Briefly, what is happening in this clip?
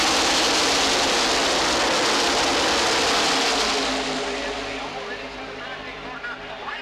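The pack of NASCAR Nationwide Series V8 stock cars passing at full throttle on the opening lap.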